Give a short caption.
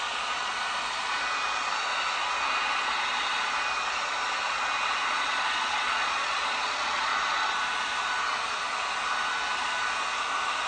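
A small electric blower running steadily: an even whooshing hiss of moving air with a few faint steady tones, unchanging throughout.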